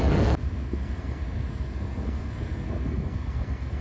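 Wind buffeting the microphone over a vehicle's running rumble. The wind noise cuts off suddenly about half a second in, leaving a steady low rumble.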